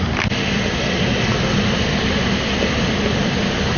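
Steady, even hiss of escaping steam from a standing steam locomotive.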